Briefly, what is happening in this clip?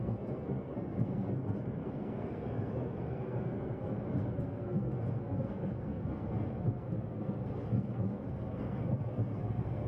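Cabin noise of an E257-500 series electric express train running in the tunnel into Tokyo's underground terminus: a steady rumble and rail noise with faint shifting motor tones.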